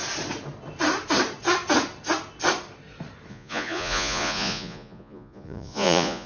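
A person blowing hard in a quick run of short, breathy puffs, then one longer blow, with a couple more puffs near the end.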